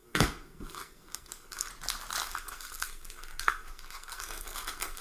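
A sharp click about half a second in, then the crinkling of a 2018 Panini Majestic Football foil card-pack wrapper being handled and opened, growing busier toward the end.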